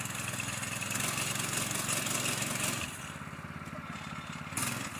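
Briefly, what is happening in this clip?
Predator 212 single-cylinder four-stroke engine running in a homemade plywood boat.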